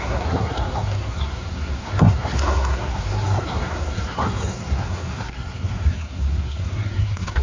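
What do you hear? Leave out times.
A fishing net being hauled by hand into a wooden dugout outrigger canoe, with rustling handling noise and a few sharp knocks.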